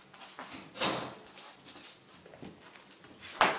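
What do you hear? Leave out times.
A kitten scuffling and knocking against a laminate floor as it rolls and lunges: four bursts of scuffs and thuds.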